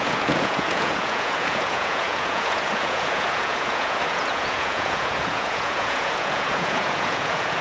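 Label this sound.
steam locomotive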